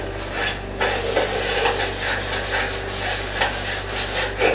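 Paint brush rubbing and scrubbing on a stretched canvas as wet oil paint is blended, over a steady low electrical hum.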